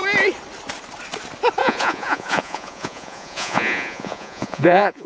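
Footsteps of a man running over snow and onto river gravel, a string of short uneven thuds, with a man's voice over the opening moment and again near the end.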